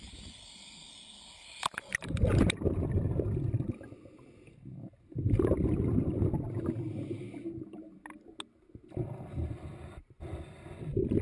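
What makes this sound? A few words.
water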